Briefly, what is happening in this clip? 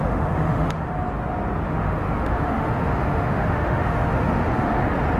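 Airbus A380 on final approach, its four Rolls-Royce Trent 900 engines making a loud, steady rumble with a faint fan whine on top.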